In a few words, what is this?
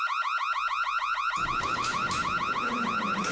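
burglar alarm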